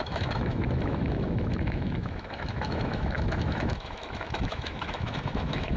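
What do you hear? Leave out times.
Mountain bike riding fast down a dirt singletrack, heard from an action camera on the bike: wind rushing over the microphone, tyres on dirt, and many small rattles and clicks from the bike.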